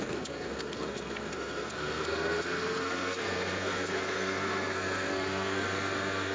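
Motor scooter engine running while riding, first under a rush of wind and road noise; about two seconds in its note rises and then holds steady.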